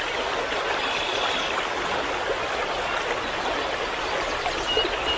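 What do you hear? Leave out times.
Steady wash of rippling river water.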